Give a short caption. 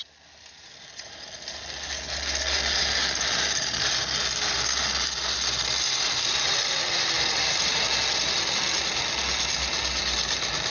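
Wilesco D36 toy steam vehicle running under its own steam, with a fast, steady mechanical clatter and hiss from its small engine and gearing.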